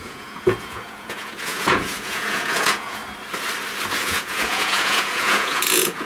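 Handling noise at a workbench: a few sharp clicks and knocks, the loudest about one and a half seconds in, then cloth rustling as a rag is brought over and wrapped round the water pump, with a short noisy burst near the end.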